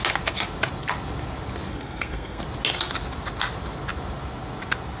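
Scattered small plastic clicks and taps as a battery is pressed into a Samsung Highlight T749 phone and its plastic back cover is snapped into place: about ten irregular clicks, the loudest a little before the three-second mark.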